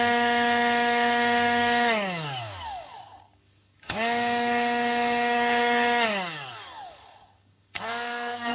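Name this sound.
blender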